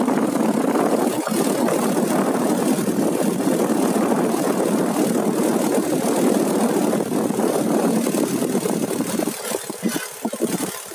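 A Suzuki motorcycle riding along the road, its engine running under wind rushing over the microphone. The noise eases somewhat near the end.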